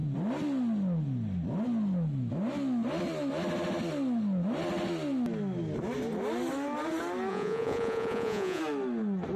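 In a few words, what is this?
engine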